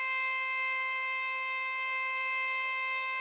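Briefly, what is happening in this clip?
Federal Signal Eclipse-NH electromechanical warning siren sounding its full-alert signal: a loud, steady tone held at one pitch, with no rise or fall.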